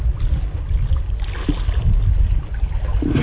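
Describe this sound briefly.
Wind buffeting the microphone over sea water washing against breakwater rocks, a steady low rumble.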